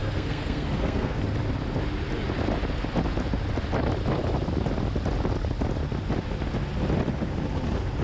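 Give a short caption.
Steady wind rumble on the action camera's microphone as an open speedboat runs fast over choppy river water, with the rush of water past the hull underneath.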